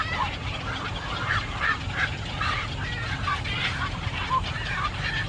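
Birds giving a rapid run of short calls, several a second, over a steady low rumble.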